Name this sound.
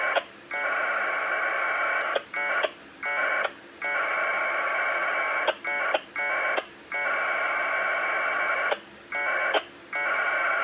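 packet radio data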